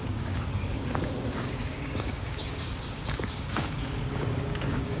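A songbird singing a quick run of short, high whistled notes at several pitches, over footsteps on a dirt woodland path and a steady low rumble.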